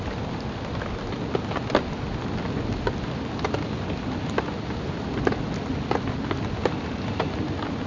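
Rain falling on a tarp overhead: a steady hiss with scattered single drops landing at irregular intervals.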